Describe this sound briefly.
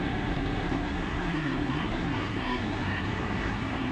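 ATV engine running steadily under way.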